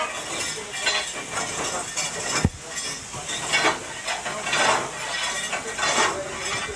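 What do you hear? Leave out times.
Irregular scraping, clinking and crackling around a steam locomotive's coal fire, over a steady hiss.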